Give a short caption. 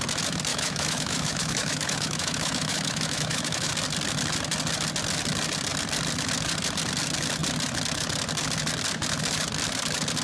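Old front-engine dragster's supercharged V8 idling, very loud and steady with a fast pulsing exhaust beat and no revving.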